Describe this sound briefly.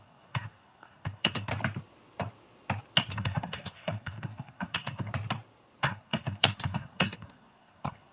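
Typing on a computer keyboard.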